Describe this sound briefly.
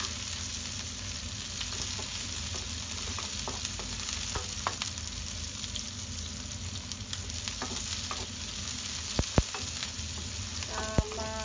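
Sliced onions sizzling in hot oil in a frying pan, stirred with a wooden spoon that clicks and scrapes against the pan now and then. The sizzle is steady, with a few sharper knocks of the spoon on the pan.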